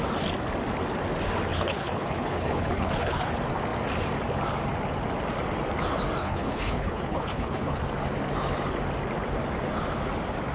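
Steady rush of shallow river current swirling and splashing close by, with a few faint light ticks now and then.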